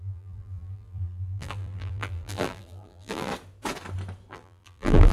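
Footsteps crunching in snow, irregular steps about two to three a second starting a little under one and a half seconds in, with a heavy low thump near the end.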